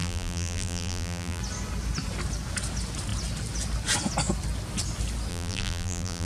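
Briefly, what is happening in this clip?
Outdoor ambience: many short, high-pitched animal chirps over a steady low rumble.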